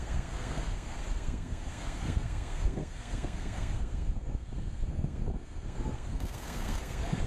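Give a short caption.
Ocean surf surging over a rock ledge and pouring into a tidal pool: a continuous heavy rush of churning water with wind buffeting the microphone.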